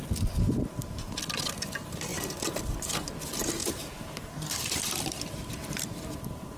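Small dry sticks and twigs rustling and knocking as they are laid by hand on a small wood kindling fire, with short sharp crackles from the burning kindling; a louder rustle comes about four and a half seconds in.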